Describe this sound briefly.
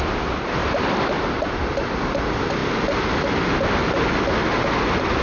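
Surf breaking and washing up the beach as a steady rush.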